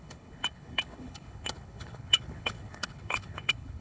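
Pestle pounding mahogany seeds in a small mortar: a quick, irregular run of sharp knocks, about three a second, each with a slight ring.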